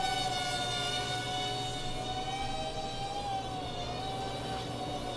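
Eachine Tiny QX95 micro FPV quadcopter in flight, its small brushed motors and propellers giving a high, steady whine that wavers slightly up and down in pitch.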